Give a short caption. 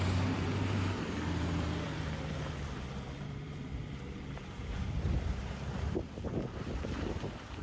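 Komatsu SK820 skid-steer loader's diesel engine running steadily as the machine drives.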